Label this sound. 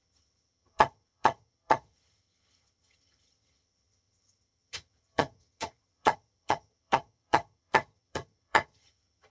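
chopping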